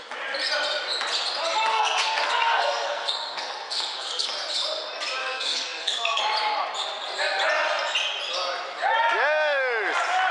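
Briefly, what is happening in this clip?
A basketball bouncing on a hardwood court in a large, echoing sports hall, with players' and spectators' voices and calls throughout.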